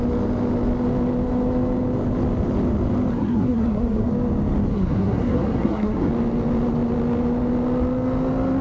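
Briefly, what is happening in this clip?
Sport motorcycle engine running steadily at cruising speed, heard on board over road and wind rumble. Its pitch holds level.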